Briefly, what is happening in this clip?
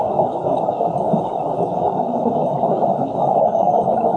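Underwater bubbling and gurgling of scuba divers' exhaled breath from their regulators, heard muffled through the camera's waterproof housing. It rises and falls in slow swells.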